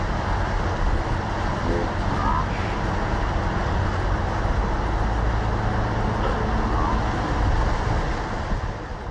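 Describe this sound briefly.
A 300-horsepower outboard motor running steadily at cruising speed, with the wake churning and rushing behind the hull.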